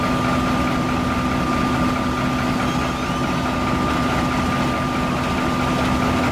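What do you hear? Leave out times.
Sumitomo HA60C asphalt paver's diesel engine running steadily while paving. The drone stays at a constant pitch, with a steady high whine over it.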